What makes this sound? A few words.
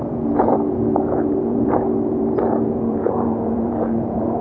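footsteps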